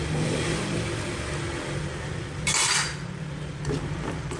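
A spoon or spatula stirring snail meat in a pan, scraping and clinking against the pan, with one loud scrape almost three seconds in and a few light clicks near the end, over a steady low hum.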